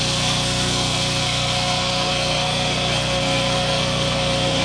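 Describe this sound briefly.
186FA single-cylinder air-cooled diesel engine running steadily on citronella torch fuel, with leftover lamp oil still being purged from its fuel line.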